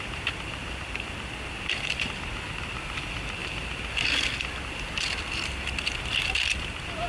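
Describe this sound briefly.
Swiss Army penknife blade cutting through a thin twig pressed against a birch log.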